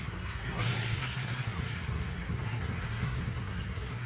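Ice hockey play in an indoor rink: a steady low rumble with the hiss and scrape of skates on the ice, and a brief louder burst of noise about a second in.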